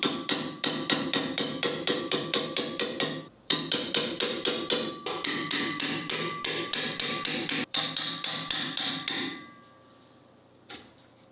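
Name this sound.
hammer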